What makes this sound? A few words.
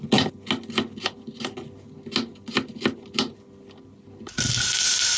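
frying food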